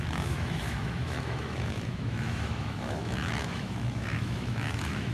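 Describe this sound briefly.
Small off-road motorcycle engines running on the track in a steady, buzzing drone that rises and falls slightly as the mini dirt bikes race past.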